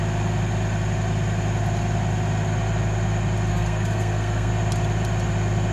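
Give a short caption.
Bobcat mini excavator's diesel engine running steadily at a constant speed, with a few faint clicks.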